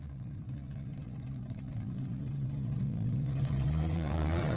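Monster truck's engine running under load as it crawls over a car in deep mud. It grows steadily louder and revs up, rising in pitch, over the last second and a half.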